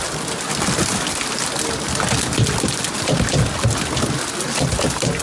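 Freshly landed fish flapping in a heap in the bottom of a boat: an irregular patter of wet slaps and ticks, with a few louder knocks.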